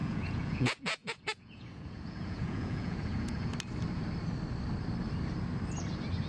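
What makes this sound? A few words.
duck call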